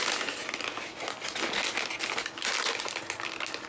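Packaging being crinkled as a taiyaki is unwrapped: irregular crinkles and crackles, loudest a little past two and a half seconds in.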